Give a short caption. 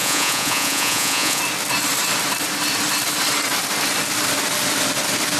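Flux-cored arc welding on carbon steel plate in the vertical (3G) position: the steady crackle of the arc.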